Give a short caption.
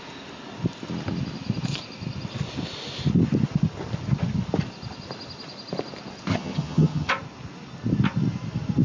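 Soft footsteps on paving stones and faint handling knocks, irregular and quiet, with two short high trills in the background.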